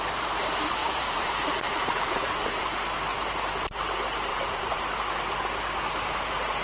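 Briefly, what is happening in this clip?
Small waterfall and creek water rushing steadily over a layered rock ledge into a pool, an even, unbroken splashing hiss.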